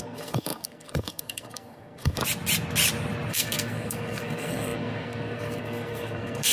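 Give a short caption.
Drill boring a hole through an aluminium radiator hose filler neck clamped in a bench vise. A few sharp clicks and knocks come first.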